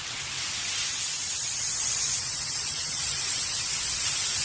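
Wind in tall dry reeds: a steady rustling hiss that swells slightly over the first couple of seconds and then holds.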